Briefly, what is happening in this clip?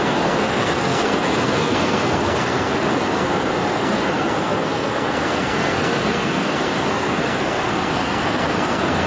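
Ocean surf breaking and washing up a sandy beach, a steady rush that swells and eases.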